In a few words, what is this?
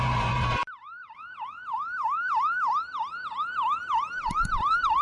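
siren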